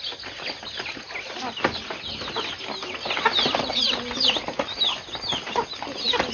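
A flock of chickens feeding on grain, with chicks peeping in many short, falling chirps over the lower clucking of hens. The peeping grows busier about halfway through, and there are scattered taps of beaks pecking on corrugated metal sheets.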